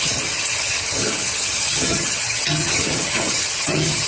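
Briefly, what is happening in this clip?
Boiled tripe frying in oil and masala in a stainless steel pot, with a steady sizzle.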